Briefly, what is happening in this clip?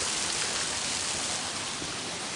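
Small waterfall pouring off a rock ledge and splashing onto rocks in a shallow pool: a steady, even rush of falling water.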